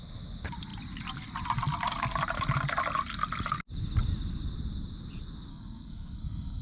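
Milky drink poured from a flask into a stainless steel camping mug, splashing and filling for about three seconds before it stops abruptly.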